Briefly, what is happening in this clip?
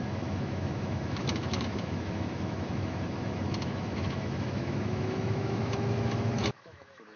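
A military vehicle's engine running with road noise as it drives.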